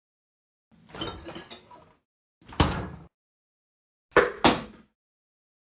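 A refrigerator door opens with a short rattle of its contents and then shuts with a knock, followed by two quick knocks of items being set down on a counter.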